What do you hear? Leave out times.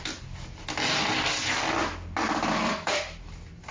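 Irregular rustling, crinkling and scraping handling noise, with scattered clicks and knocks.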